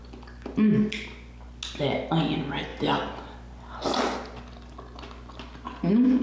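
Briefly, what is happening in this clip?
A person's voice in short mumbled bursts while eating crab meat, with no clear words.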